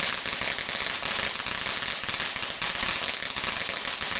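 Fireworks and firecrackers going off in rapid, dense crackling bursts as a packed homemade display burns.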